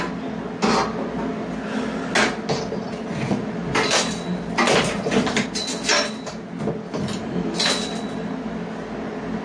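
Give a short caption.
Hammer blows on a masonry wall, knocking a hole through it: irregular runs of sharp strikes with short pauses between, a few of them ringing briefly.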